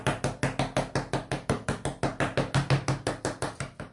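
A fork pricking sablé tart dough in a metal tart pan, its tines going through the dough and striking the pan's base in a fast, even run of knocks, about six a second.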